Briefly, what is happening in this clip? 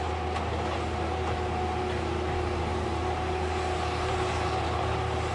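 Heavy diesel machinery of a log loader and slasher saw running steadily with a deep hum, with a few light knocks of logs or steel along the way.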